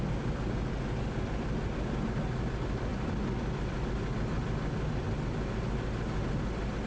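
Heavy diesel engine running steadily, a low, even drone with no clear revving or impacts.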